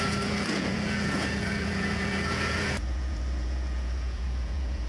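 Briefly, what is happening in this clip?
A machine running.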